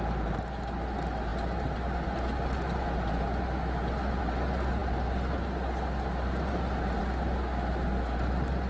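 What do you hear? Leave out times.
Hyundai Terracan 4x4 driving, a steady engine and road rumble with no break.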